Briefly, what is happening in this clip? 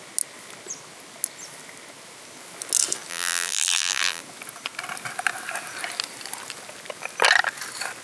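Fingers squeezing pearls out of a freshwater mussel's soft flesh.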